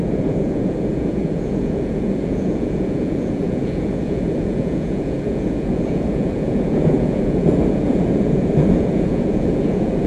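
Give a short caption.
Inside a car of a Moscow metro "Moskva" train running through a tunnel.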